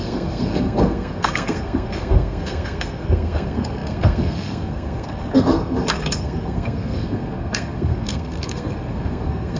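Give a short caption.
Steady hum of a commercial kitchen with frequent short clinks and taps as eggs are cracked and tipped one after another into a large stainless steel bowl.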